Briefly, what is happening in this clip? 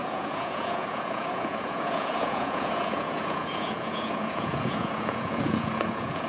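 Parked fire engines' engines running with a steady drone.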